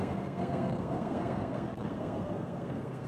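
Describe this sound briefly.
Steady wind rush over the microphone and road noise from a moving TVS Ntorq scooter at cruising speed, with the engine's even hum underneath.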